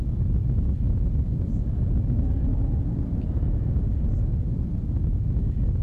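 A loud, steady low rumble with no distinct events.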